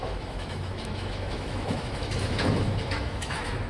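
Rustling and a few light clicks as a heavy firefighter's jacket and gear bag are handled at a metal locker, loudest about two and a half seconds in, over a low steady rumble.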